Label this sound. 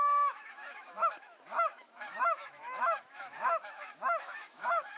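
goose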